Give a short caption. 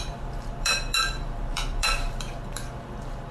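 Metal spoon clinking against a glass mixing bowl while stirring chopped tomato, onion and jalapeño. Fifteen or so sharp clinks come at irregular intervals, each ringing briefly.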